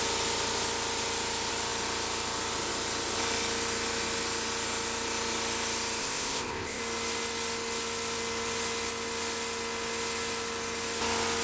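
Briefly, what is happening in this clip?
Gravity-feed spray gun hissing steadily as it sprays paint onto a motorcycle fuel tank, over a steady hum.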